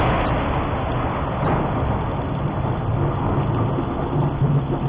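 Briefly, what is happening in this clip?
Heavy rain pouring steadily onto a patio and yard.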